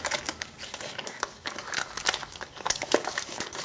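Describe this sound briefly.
Fish packaging crinkling and crackling as a halibut fillet is unwrapped by hand, a steady run of quick crackles with a few tearing sounds.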